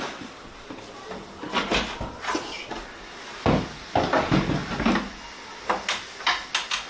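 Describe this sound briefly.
Scattered knocks, clicks and short rubbing noises of objects being handled.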